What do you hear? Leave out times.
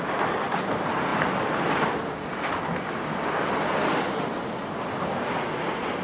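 Continuous rough scraping and rustling of plastic water kegs dragged on ropes over brick paving, heard close up through jacket fabric rubbing over the microphone.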